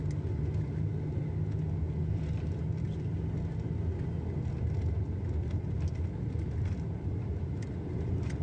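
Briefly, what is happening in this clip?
Steady road and engine rumble heard from inside a moving car's cabin, with a few faint scattered ticks.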